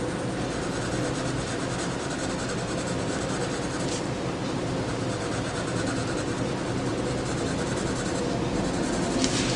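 Prismacolor colored pencil shading on a colouring book page: a soft, steady scratching of quick, short strokes.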